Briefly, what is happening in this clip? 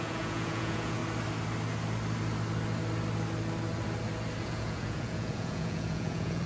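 Atlas Copco XAH 236 portable diesel air compressor running steadily while an Epiroc Airroc D35 pneumatic crawler drill bores into rock.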